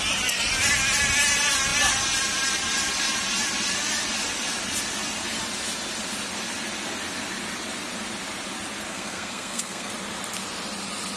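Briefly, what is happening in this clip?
Electric shallot-seed sieve running, its cage rattling a load of small shallot bulbs with a steady rumbling clatter.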